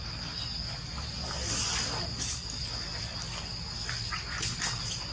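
Insects droning steadily at one high pitch, with a few faint clicks near the end.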